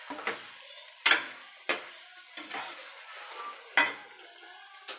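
A metal slotted spatula stirring in a stainless steel pot, clanking and scraping against the pot's sides about six times; the loudest knocks come a little over a second in and about four seconds in.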